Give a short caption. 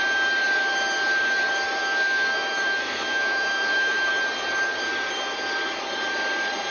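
SehenTools 12 V 60 W handheld car vacuum cleaner running steadily with a high motor whine while its nozzle is worked over a car boot mat, sucking up dust and grit.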